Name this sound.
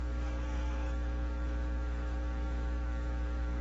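hum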